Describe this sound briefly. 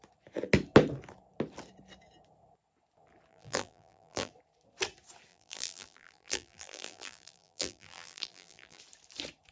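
Glossy slime squeezed and kneaded by hand, giving irregular sharp pops and crackles as air pockets in it burst.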